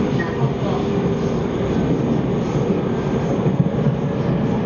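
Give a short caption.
JR East E501 series electric train running, heard from inside the passenger car: a steady rumble of wheels on rail.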